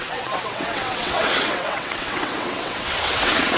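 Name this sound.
wind noise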